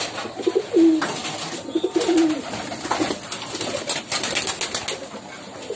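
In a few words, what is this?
pigeon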